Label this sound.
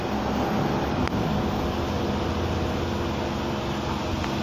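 machine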